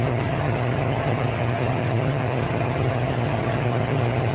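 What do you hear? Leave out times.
Steady machine hum, low and even.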